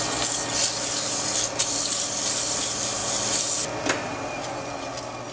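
180-grit sandpaper pressed against the end of a wood blank spinning on a lathe, a loud hiss that eases off about three and a half seconds in, as the small nub left from the cut is sanded away. The lathe's steady motor hum runs underneath.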